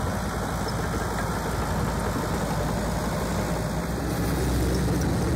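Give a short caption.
Heavy diesel engines of a crawler dozer and a Cat tracked excavator running under work.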